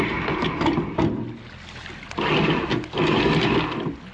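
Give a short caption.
A boat's engine idles low while the anchor is let go.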